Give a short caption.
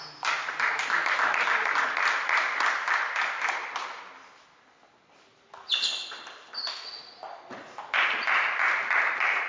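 Table tennis ball clicking rapidly back and forth off bats and table in rallies, echoing in a sports hall.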